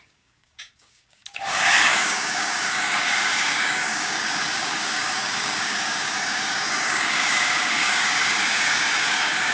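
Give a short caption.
A few faint clicks and handling knocks.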